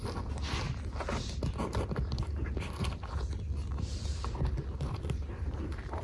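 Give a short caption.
Kittens' claws scratching and scrabbling on a fabric pet playpen: faint, scattered scratches and clicks.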